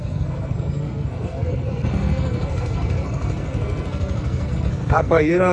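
Background chatter of many voices over a steady low rumble, with a man's voice starting up close near the end.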